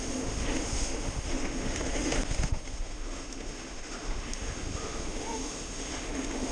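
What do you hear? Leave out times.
Mountain bike ridden along a dirt singletrack: a steady rumble and rattle of tyres and frame over the ground.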